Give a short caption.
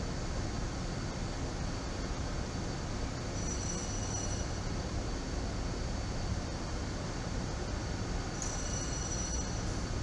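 Steady, dense machinery noise of a metal-strip rolling-mill line running, with a thin steady high whine throughout.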